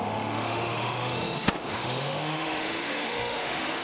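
A turbocharged car engine running at low revs, its pitch dipping near the end. A thin high whine rises and then falls over it, and there is one sharp click about one and a half seconds in.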